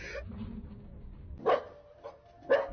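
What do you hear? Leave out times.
Stray dogs barking at a tiger figure.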